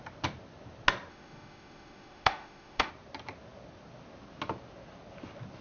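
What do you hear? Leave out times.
Plastic clips of an HP G62 laptop's screen bezel snapping into place as it is pressed along the edges: about a dozen sharp clicks at uneven intervals. Each click is the sign that a clip has seated properly.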